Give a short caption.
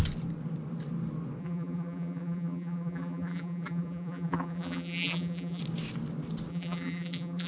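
Small clicks and ticks of a precision screwdriver working the screws of an FPV drone frame and of hands handling the frame.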